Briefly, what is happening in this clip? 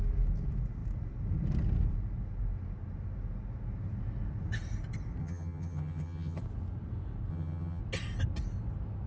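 Car interior.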